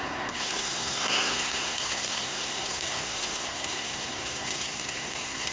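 MIG welding arc on steel, a steady crackling sizzle with spitting spatter that starts under half a second in and cuts off about a second before the end.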